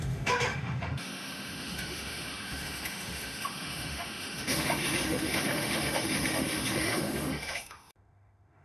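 Tap water running into a rice cooker's inner pot in a sink as rice is washed by hand, swirled in the water. The running water gets louder about four seconds in and cuts off suddenly near the end.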